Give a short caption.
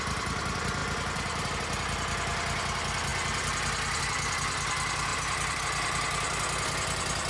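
Grasshopper 618 zero-turn mower's engine running steadily.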